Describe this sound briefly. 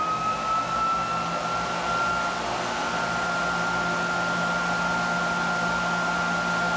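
Motor-driven generator test rig spinning up.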